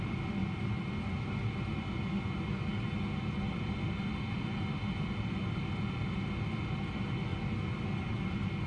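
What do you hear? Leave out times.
Steady cabin noise of a Boeing 777-300ER on descent, heard from a window seat beside its GE90 engine: a low rumble of engine and airflow with several thin, steady whining tones above it.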